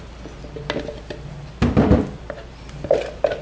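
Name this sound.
spatula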